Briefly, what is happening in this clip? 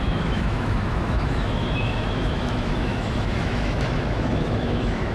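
Steady wash of distant city traffic noise heard from a rooftop.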